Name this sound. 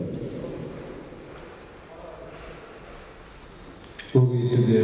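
thud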